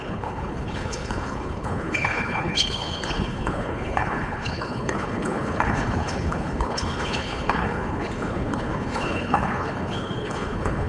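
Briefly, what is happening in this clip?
Table tennis ball in a long rally.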